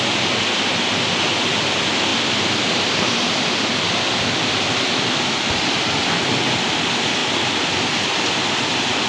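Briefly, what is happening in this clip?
Steady rainfall, a dense, even hiss.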